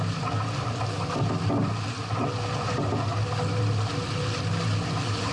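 Steady rushing wind and water noise aboard a sailing catamaran underway, with a strong low rumble beneath it.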